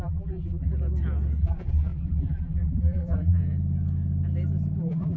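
Bus engine and road drone heard from inside the cabin, a steady low hum whose pitch steps up about halfway through, with voices over it.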